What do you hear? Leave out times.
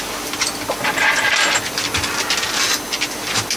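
Hand screwdriver driving small screws into thin wooden veneer trim: irregular light clicks and short scraping rubs.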